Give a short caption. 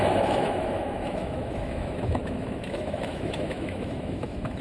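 Ice hockey skate blades gliding and scraping on rink ice, heard from a helmet-mounted camera.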